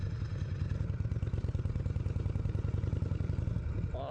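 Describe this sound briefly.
Harley-Davidson Shovelhead V-twin engine running steadily as the motorcycle is ridden, heard from the rider's seat as a continuous low, fast beat.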